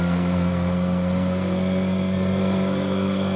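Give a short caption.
Kawasaki STX-12F jet ski's four-stroke, four-cylinder engine running steadily under throttle, its pitch creeping slowly upward as the revs climb past 4,000 rpm. The freshly rebuilt engine is being load-tested in a run tank and is pulling hard against the water.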